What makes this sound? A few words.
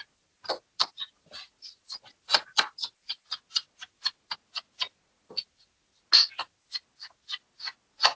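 ink blending tool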